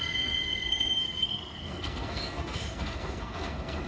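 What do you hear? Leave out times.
Steel wheels of R143 subway cars squealing on a curve of elevated track: several steady high-pitched squeal tones over the low rumble of the train.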